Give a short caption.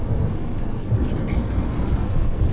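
Train running, heard inside the passenger car: a steady low rumble.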